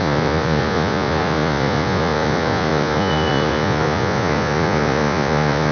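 Floodwater pouring through the open crest gates of the full Bhadra dam's spillway and crashing into the river below: a loud, steady rushing.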